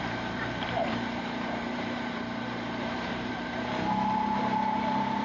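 Motorboat engine running steadily with an even hum; about four seconds in it gets louder and its note rises as the boat speeds up.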